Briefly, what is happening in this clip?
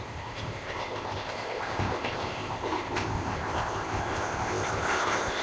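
Roller coaster car rumbling along its steel track. The sound swells and fades several times as the car passes nearer and farther.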